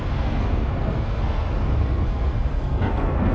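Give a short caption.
Steady low rumble of road and wind noise from a car driving, picked up by a GoPro.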